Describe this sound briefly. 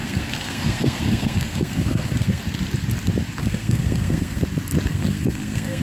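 Wind buffeting the microphone over outdoor street ambience, with irregular low knocks and rumbles.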